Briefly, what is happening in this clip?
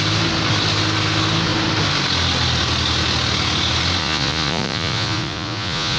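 Swaraj 744 FE tractor's three-cylinder diesel engine running steadily while hitched to a loaded trolley on mud.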